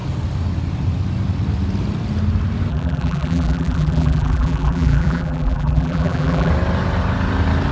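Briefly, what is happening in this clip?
Engine running with a steady low rumble.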